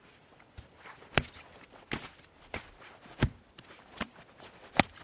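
Hatchet splitting a log on a wooden chopping block: a run of about seven sharp knocks, roughly one every three-quarters of a second, the loudest a little past the middle.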